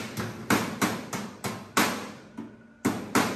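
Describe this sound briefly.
Hammer blows on metal during frame building. A few separate strikes come first.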